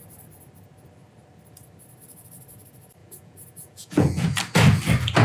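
A steel chisel in a honing guide is worked back and forth on a Japanese waterstone, making loud rasping strokes about twice a second, starting about three and a half seconds in. Before that it is nearly quiet, with only the faint scratch of a marker inking the bevel.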